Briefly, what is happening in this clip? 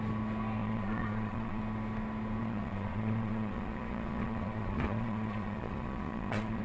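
Steady mechanical hum of running kitchen equipment, with a wavering low undertone. A few light knocks and clicks are scattered through it.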